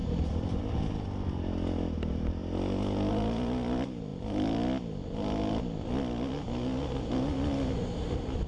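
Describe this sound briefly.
2005 Kawasaki KX250F motocross bike's single-cylinder four-stroke engine revving hard while ridden on a dirt track, its pitch climbing and falling over and over with throttle and gear changes. There are brief throttle-offs.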